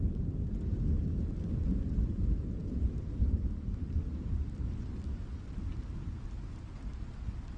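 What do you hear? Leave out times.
A long, loud roll of thunder.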